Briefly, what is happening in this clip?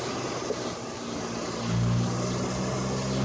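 A vehicle's engine running steadily at low speed, with wind and road noise.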